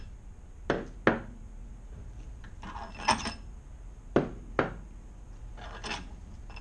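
Scattered metallic clinks and knocks of hand tools and removed steel bolts being handled and set down on a wooden workbench, about nine separate strikes, some ringing briefly.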